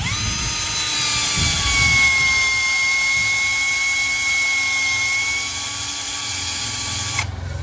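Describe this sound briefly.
Hukan 533 21V cordless drill driving self-drilling roofing screws into a block.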